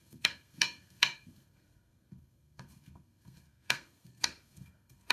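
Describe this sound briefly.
Kitchen knife chopping a crumbly Lush bubble bar on a wooden cutting board.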